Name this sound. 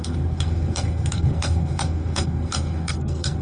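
packet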